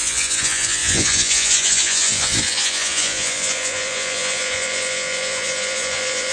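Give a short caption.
Rule 500 gph 12-volt electric bilge pump running, pumping water out of a canoe hull, its outflow jet splashing onto the ground.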